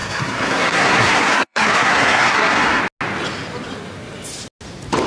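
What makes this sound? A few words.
applause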